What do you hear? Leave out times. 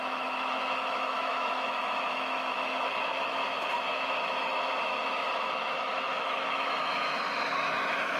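Radio-controlled models of a Liebherr 970 excavator and a log truck working: a steady mechanical whine and hum.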